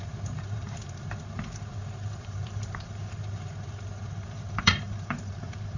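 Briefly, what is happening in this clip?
Creamy mushroom sauce sizzling in a frying pan while a wooden spoon stirs it, with scattered small pops over a steady low hum.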